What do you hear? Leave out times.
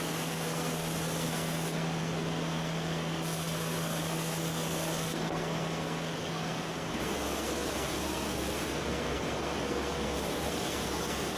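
Biesse Stream edge-banding machine running: a steady hiss of its motors and dust extraction over a steady hum.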